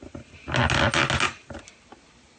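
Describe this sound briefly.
Plastic toy figures being knocked and set down into the plastic seats of a toy bus.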